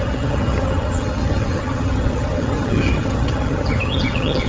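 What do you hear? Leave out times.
Honey bees buzzing steadily around an opened hive, a defensive, agitated colony.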